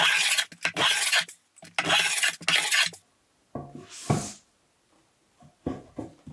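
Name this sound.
power saw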